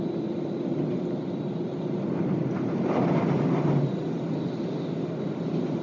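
Steady vehicle running noise, a rumbling hiss that swells louder for about a second midway.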